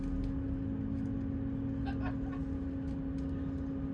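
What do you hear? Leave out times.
Diesel multiple unit heard from inside the carriage: the underfloor diesel engine and running gear give a steady hum over a deep rumble.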